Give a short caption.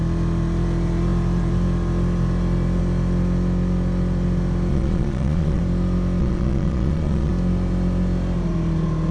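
Polaris RZR side-by-side's engine running steadily while driving, heard from inside the cab.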